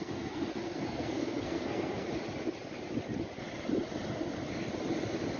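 Churning surf where a rain-swollen river runs into the sea: a steady rush of waves breaking and washing in, with wind on the microphone.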